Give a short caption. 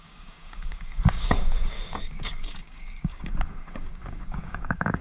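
Fishing rods and reels being handled in a jon boat's rod rack.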